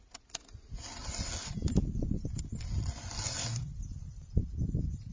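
Round file rasping across a cutter tooth of a Stihl chainsaw chain: two strokes, about half a second in and about two and a half seconds in, each under a second long. Low knocks and rumble from handling lie underneath in the middle and later part.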